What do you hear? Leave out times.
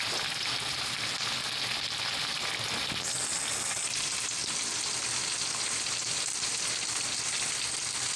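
Chicken pieces, potato chunks and green onion sizzling in a stainless steel frying pan: a steady frying hiss with scattered small pops.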